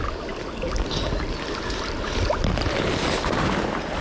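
Shallow river water running and sloshing around hands in the current, with a couple of light knocks past the middle.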